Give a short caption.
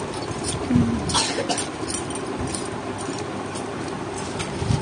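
Eating by hand from steel plates: scattered small clicks and clinks of fingers, bangles and stainless-steel dishes, over a low background.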